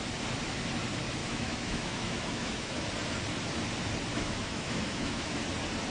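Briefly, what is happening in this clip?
Steady rush of a tall free-falling waterfall, its water pouring down and splashing without a break.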